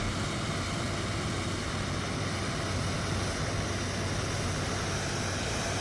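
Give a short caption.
Combine harvester working in a stubble field, a steady mechanical drone of engine and threshing machinery that grows slowly louder as the machine draws closer.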